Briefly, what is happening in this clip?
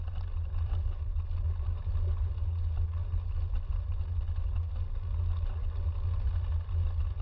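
Cyclocross bike ridden over bumpy grass, heard from a handlebar-mounted camera: a steady, loud low rumble of wind and tyre vibration, with scattered clicks and rattles from bumps.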